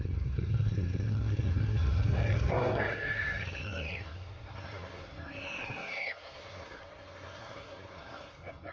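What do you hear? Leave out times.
Train passing at close range.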